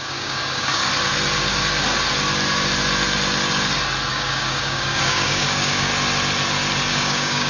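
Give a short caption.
Bench grinder's abrasive wheel grinding a steel motorcycle wheel rim: a steady motor hum under a high hiss of metal being ground.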